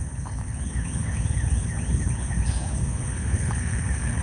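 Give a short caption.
Outdoor ambience after rain: a steady high insect drone over a low rumble.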